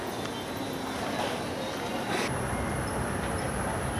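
Steady airport terminal din. About two and a half seconds in it changes to a low rumble with a thin, high, steady whine.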